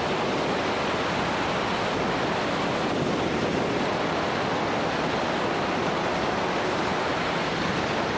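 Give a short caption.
Heavy wind rush over the microphone of a motorcycle-mounted camera at road speed. Under it the motorcycle engine is faintly heard.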